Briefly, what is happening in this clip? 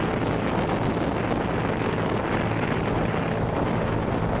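49cc Huasheng CVT scooter engine running steadily at cruising speed, its low hum holding an even pitch throughout, under a constant rush of wind on the handlebar-mounted microphone.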